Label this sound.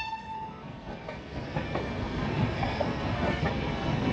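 passing train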